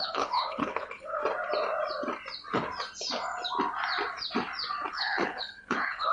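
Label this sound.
birds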